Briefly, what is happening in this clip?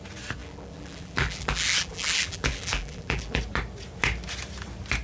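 Hands handling a futsal boot: an irregular string of sharp taps and clicks, with a couple of short rubbing swishes.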